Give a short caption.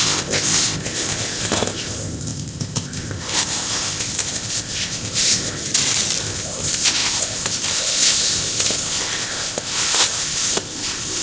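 Dry sand-and-cement mix crunching and rustling as hands squeeze clumps apart and let the powder pour through the fingers, with a few sharp crunches.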